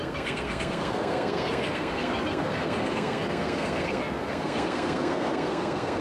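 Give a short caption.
Surf breaking on a beach.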